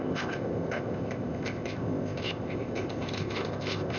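Irregular small clicks and taps of hard plastic and metal parts being handled while a circuit board is taken out of an old handheld computer.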